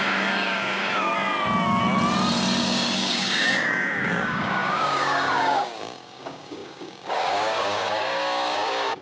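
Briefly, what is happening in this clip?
Gasoline chainsaw running and revving.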